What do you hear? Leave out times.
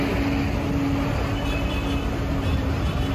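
Vehicles passing on a wet road.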